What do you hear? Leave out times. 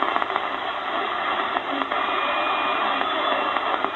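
Audio of a Chinese clone Malahit DSP SDR shortwave receiver tuned across the 49 m band between stations.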